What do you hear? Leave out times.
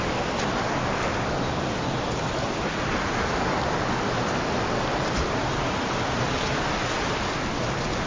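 Steady rushing of creek water flowing over rock.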